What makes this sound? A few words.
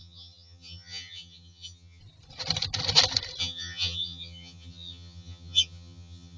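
bird chicks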